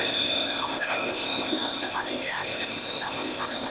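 A man speaking among a crowd of voices close to the microphone, over a steady high-pitched whine.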